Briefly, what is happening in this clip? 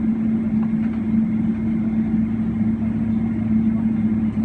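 Steady cabin drone inside a Boeing 777-300ER taxiing, with its GE90-115B engines at taxi idle.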